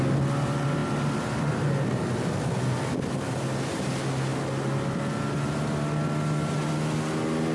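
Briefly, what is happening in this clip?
Outboard motor of an inflatable boat running at speed, a steady engine drone over the hiss of rushing water and wind.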